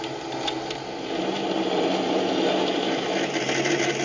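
Mini lathe running while a twist drill fed from the tailstock cuts into a spinning stainless steel bar: a steady mechanical whir with the cutting noise. The sound grows a little louder and a steady hum comes in about one and a half seconds in.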